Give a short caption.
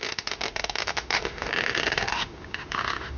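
Plastic takeout food packaging handled at close range.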